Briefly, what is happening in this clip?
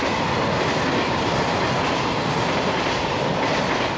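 Container freight trains' wheels clattering over the joints of slab track in a continuous run of clacks. One train passes.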